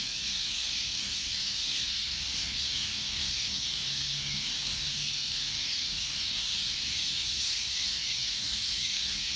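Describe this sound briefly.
A huge flock of small birds massed in the trees, their countless calls merging into one steady, dense, high-pitched chatter with no single call standing out.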